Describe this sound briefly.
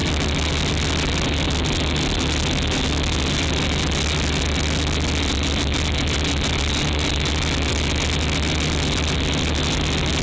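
Small camera drone's motors and propellers running steadily in flight, recorded loud and close by its onboard camera: a steady high whine over a low hum.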